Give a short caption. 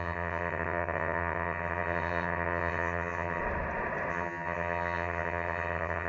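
Ham radio transceiver's speaker giving a steady hiss of band static, with faint steady tones in it and no station talking, the sound cut off above the voice range by the receiver's filter.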